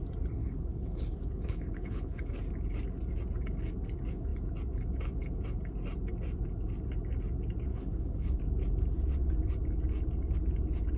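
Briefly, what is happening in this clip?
Close-up chewing and mouth sounds of someone eating takeout green beans and rice with a plastic fork, with many small scattered clicks and scrapes, over a low steady hum.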